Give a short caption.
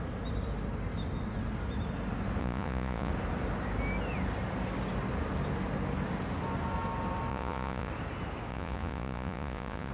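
City ambience.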